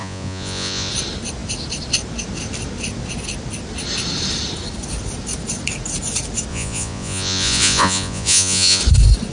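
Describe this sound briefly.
Small paintbrush working dark stain into a carved black walnut handle: soft, quiet rubbing strokes of the bristles on the wood, with a couple of light ticks.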